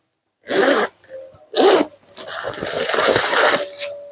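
Metal zipper on a leather handbag being pulled: two short zips about one and two seconds in, then a longer run of zipping from about two to four seconds in.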